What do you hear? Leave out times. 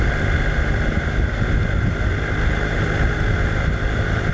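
BMW R1200R LC's liquid-cooled boxer twin running at road speed under heavy wind noise.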